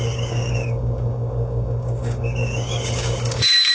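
Steady low machine hum from the powder-coating booth setup, with a faint wavering high whistle twice. About three and a half seconds in it cuts to a steady high-pitched tone with light ticking.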